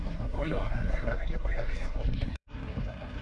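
Steady low rumble of a moving bus, heard from on board, with voices over it; the sound cuts off abruptly about two and a half seconds in and continues quieter.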